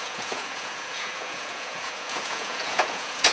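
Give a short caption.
Automated assembly machine running.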